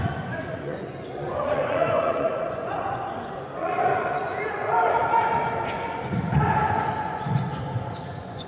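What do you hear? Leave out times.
Basketball bouncing on an indoor court during a game, repeated thuds, with players' shouts echoing around a large gym.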